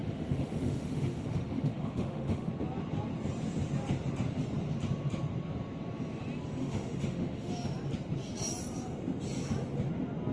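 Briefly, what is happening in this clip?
Passenger train coaches rolling past a station platform, wheels clacking over the rail joints.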